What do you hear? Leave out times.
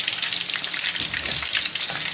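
Chicken wings deep-frying in a pan of hot oil: a steady sizzle full of small crackles, with a few sharper pops.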